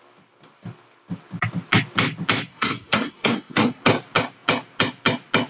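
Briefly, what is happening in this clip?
Ball-peen hammer tapping a small punch or part laid on a wooden board, working a pin loose from a Marlin 60 .22 rifle part.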